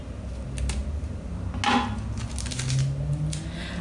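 Scissors snipping a small piece of clear tape in two: one sharp snip about two seconds in, followed by a few light clicks of the tape and scissors being handled.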